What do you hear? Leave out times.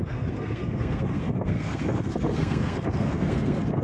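Steady wind rumbling and buffeting on the microphone.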